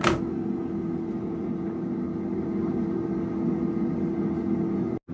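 Cosori air fryer running, its fan making a steady hum with a constant tone, with a single sharp click a little under half a second in.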